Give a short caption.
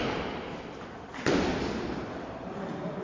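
Table tennis rally in an echoing sports hall.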